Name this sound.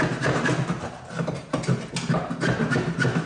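hand saw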